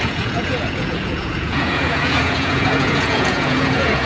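Roadside traffic noise on a highway: road vehicles running, with people's voices in the background. The noise grows a little fuller a little under halfway through.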